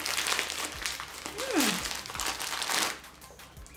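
Patterned wrapping paper crinkling and rustling as a gift is unwrapped by hand, with a brief falling squeak near the middle. The rustling dies down about three seconds in, and a sharp tap comes near the end.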